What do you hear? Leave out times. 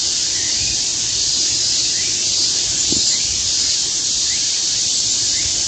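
Steady high-pitched chorus of insects in late-summer woodland undergrowth.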